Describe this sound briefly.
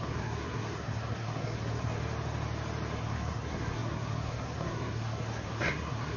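Portable car shell scrap baler's hydraulic power unit running steadily with a continuous low hum.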